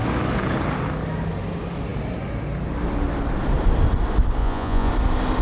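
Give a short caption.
Fiat 500 TwinAir's two-cylinder engine running as the car drives along, mixed with tyre and road noise and passing traffic.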